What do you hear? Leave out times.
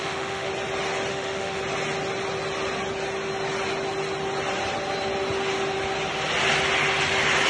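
Dry pet food production line running: a steady machinery hum with a constant whine over the hiss of dry kibble pouring from a rotating stainless steel drum.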